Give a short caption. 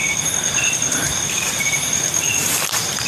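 Night insects chirping.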